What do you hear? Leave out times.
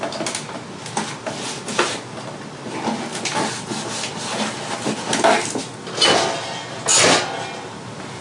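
Corrugated cardboard being handled and folded up into a box: irregular knocks and thuds of the cardboard against the table and itself, with rubbing and scraping between them.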